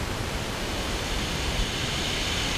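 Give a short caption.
Steady wind and sea noise on the microphone.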